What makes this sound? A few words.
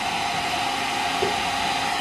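hair dryer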